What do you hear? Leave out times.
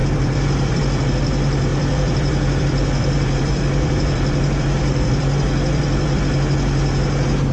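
New Holland T4.75 tractor's four-cylinder diesel engine running steadily, heard from inside the cab.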